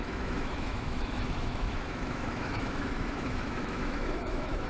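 BMW G 310 GS single-cylinder engine running at a steady pace on a dirt track, under a steady rush of wind and tyre noise.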